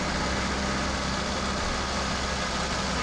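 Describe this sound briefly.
VAZ-2109 engine running, heard from inside the engine bay while the car drives.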